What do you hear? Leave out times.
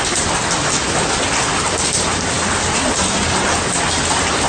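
Steady rain falling, with many small drops ticking on a surface. This is a recorded rain track used as the audible bed of a subliminal, under which affirmations are meant to be hidden.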